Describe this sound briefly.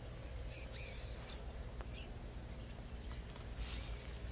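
Steady high-pitched insect chorus.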